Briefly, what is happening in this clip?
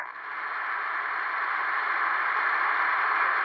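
Cherokee CBS-1000 CB base station receiving.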